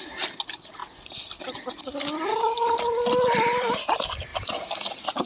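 Two Kangal puppies lapping and chewing milk-soaked bread from a bowl, a run of quick small wet clicks. About one and a half seconds in, a hen gives a drawn-out call that rises and then holds for about two seconds.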